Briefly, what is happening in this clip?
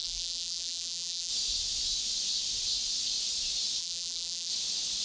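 A steady high-pitched insect chorus outdoors: an even hiss with a faint rapid pulsing, unchanging throughout.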